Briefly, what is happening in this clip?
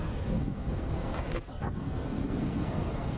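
Wind rushing over a helmet-mounted action camera as a freeride skier skis fast down a snow face.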